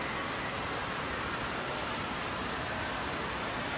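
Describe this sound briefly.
Steady wash of rushing and splashing water in an indoor water park.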